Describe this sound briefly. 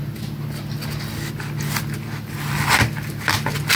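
Kitchen knife slicing through a honeydew melon on a plastic cutting board.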